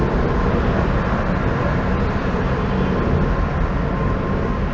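Steady low rumble of a Hyundai taxi's engine and tyres heard from inside the cabin while it moves slowly through city traffic.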